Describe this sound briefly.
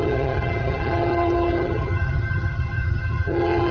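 Lead Union Pacific GE AC4400CW diesel locomotive sounding its air horn for the grade crossing in a series of long and short blasts, several chime tones at once, over the low rumble of the approaching freight train.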